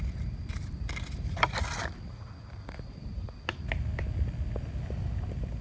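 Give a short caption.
A small hand digging tool scraping and prying through damp soil and leaf litter.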